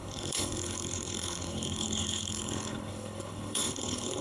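Two Beyblade Metal Fusion spinning tops, Fang Leone and Diablo Nemesis, whirring on a plastic stadium floor. They clash with sharp metal clicks about half a second in and twice near the end.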